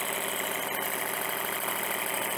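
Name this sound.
air compressor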